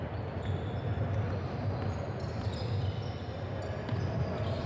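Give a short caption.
Basketball being dribbled on a hardwood gym floor, with sneakers squeaking in short high chirps and players' and spectators' voices echoing in the hall.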